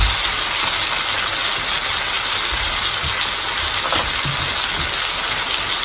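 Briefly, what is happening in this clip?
Sliced bitter melon and onions sautéing in oil in a frying pan, left to cook without stirring: a steady sizzle.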